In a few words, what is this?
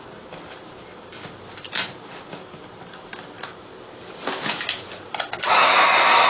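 heat gun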